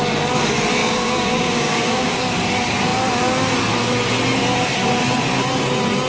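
Loud, steady engine-like drone with a few held tones that waver slightly, over a dense background din.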